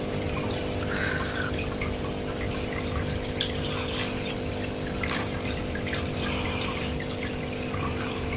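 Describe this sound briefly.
Aquarium aeration running: a steady electric pump hum under the bubbling and trickling of air bubbles rising from a bubble bar.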